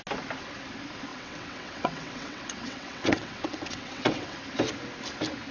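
A scatter of light, irregular knocks and taps, roughly one every half second to second, over a steady background hiss.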